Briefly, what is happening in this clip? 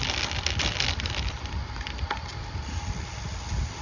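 Bicycle rolling along a paved path: tyre rumble under wind buffeting the microphone.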